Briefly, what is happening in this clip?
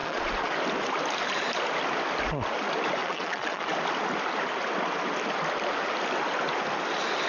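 Fast river current rushing steadily over a shallow riffle around a wading angler.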